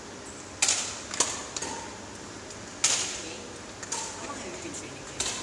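Badminton rackets striking a shuttlecock back and forth in a rally: about five sharp cracks, one every second or two, each echoing briefly in a large hall.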